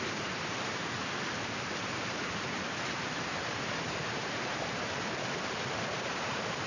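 Rain-swollen creek that is normally dry, running high and fast: a steady rush of water tumbling over rocks.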